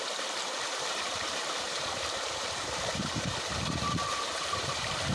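Water gushing from a pipe outlet into a concrete tank, a steady rushing splash, with some irregular low thumps in the second half.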